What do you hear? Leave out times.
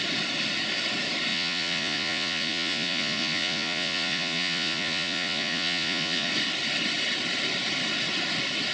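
Waterfall pouring steadily down a mossy rock face into a pool: a constant, even rush of falling and splashing water.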